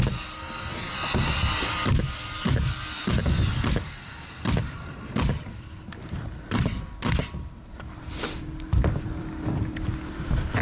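Nail gun driving nails into plywood roof sheathing: a quick run of sharp shots, about one or two a second, then a gap of a few seconds and a couple more near the end.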